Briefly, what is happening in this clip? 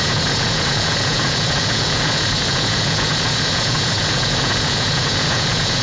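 Mainair Blade flex-wing microlight trike in cruising flight, its engine and pusher propeller running steadily. Rushing airflow on the wing-mounted microphone is mixed in at an even, loud level.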